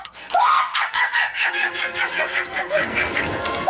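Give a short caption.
A woman laughing hard in long, high-pitched peals of rapid ha-ha pulses.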